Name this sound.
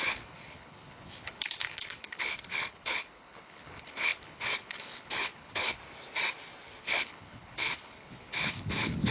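spray paint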